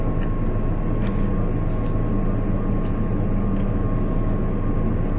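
Steady background hiss and low hum with a faint constant tone, no distinct events.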